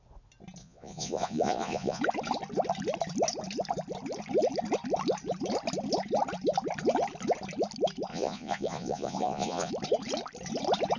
Sound effects > Objects / House appliances
Bubbles in a Metal Tumbler
This is the sound of my partner blowing bubbles into a metal tumbler with a plastic straw. There are also slight breaths in to get more air for blowing more bubbles as well as a breath out at the end. This was recorded with an American D-20 Omnidirectional microphone.
cup, metal, boiling, bubbling, water